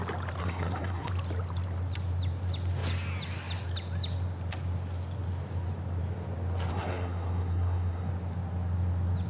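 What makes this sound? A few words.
kayak paddle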